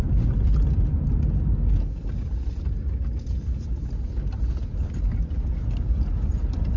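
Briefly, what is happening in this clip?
A 1999 Chevy Astro van driving, heard from inside the cab.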